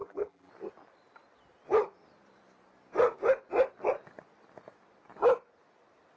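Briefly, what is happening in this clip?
Siberian husky barking.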